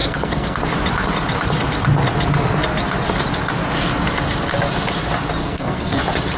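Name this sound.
ticking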